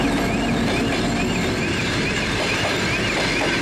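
Passenger coaches of a locomotive-hauled train rolling past at speed, wheels clattering over the rail joints, with a low rumble that fades after about two seconds as the M62 diesel locomotive pulls away. A high wavering tone repeats about twice a second.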